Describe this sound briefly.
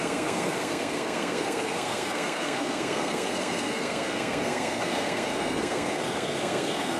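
JR 205 series electric commuter train running past close by along a station platform: steady wheel-on-rail noise with clickety-clack over the rail joints.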